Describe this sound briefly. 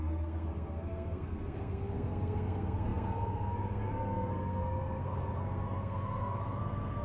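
Ride inside a 2006 NABI 40-LFW bus with a Cummins Westport C Gas Plus CNG engine and Allison B400R transmission.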